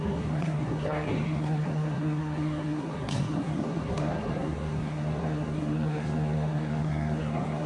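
A steady low hum fills the indoor futsal hall. A short shout from a player comes about a second in, and a futsal ball is kicked once, a sharp thud, a little over three seconds in.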